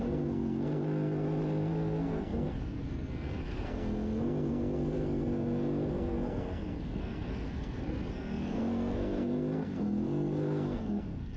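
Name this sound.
motorcycle engine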